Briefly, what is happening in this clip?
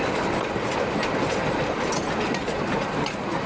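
Steel wheels of a narrow-gauge railway wagon rolling along the track, heard close from under the wagon: a steady rumble of wheel on rail with frequent irregular clicks and knocks from the wheels, rail and running gear.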